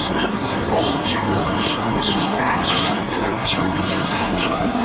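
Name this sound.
bird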